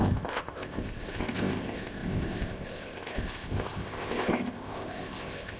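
Mountain bike riding fast down a dirt singletrack: steady wind rush on the microphone and tyre noise, with sharp knocks and rattles from the bike over bumps, the loudest about four seconds in.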